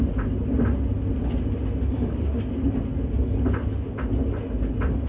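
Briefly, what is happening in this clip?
KTX high-speed train running at speed, heard from inside the passenger car: a steady low rumble with scattered light clicks.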